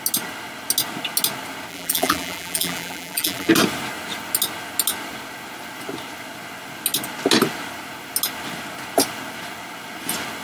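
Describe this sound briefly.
Computer mouse clicking.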